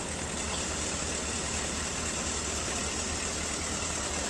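An engine idling steadily: a constant low hum with an even hiss above it.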